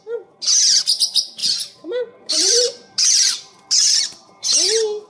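Parrotlets giving harsh, hissing squawks in quick succession, about one every three-quarters of a second, with a few softer rising-and-falling notes between.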